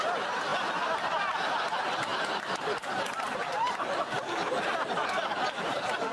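Studio audience laughing, a long unbroken wave of laughter from many people.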